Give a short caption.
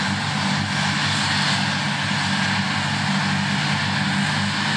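A Claas tractor's diesel engine runs steadily under load, driving front and side grass mowers.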